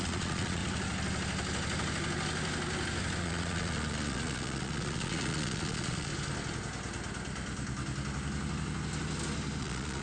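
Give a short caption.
Engine of a homemade mini-tractor converted from a Zubr walk-behind tractor, running steadily at low revs as the tractor drives slowly.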